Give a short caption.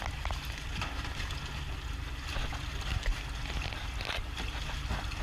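Lake water splashing and rushing against the plastic hull of a pedal boat under tow, with scattered sharp slaps of water on the hull.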